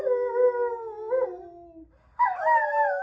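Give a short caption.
A brindle dog howling in about ten long howls, each starting high and sliding down in pitch, with short breaths between them. A man howls along with it.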